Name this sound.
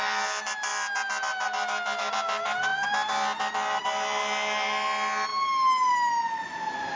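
fire truck siren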